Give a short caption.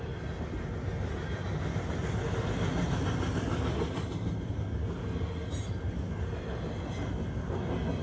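Double-stack intermodal well cars of a long freight train rolling past: a steady, loud rumble of steel wheels on rail.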